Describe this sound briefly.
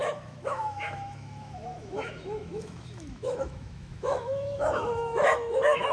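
Several free-roaming dogs barking and yelping in repeated bouts, with short lulls between. This is typical of a pack barking at a stranger it is following.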